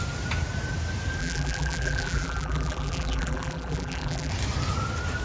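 Emergency-vehicle siren wailing, its pitch slowly rising and falling about every four seconds, over a low steady rumble.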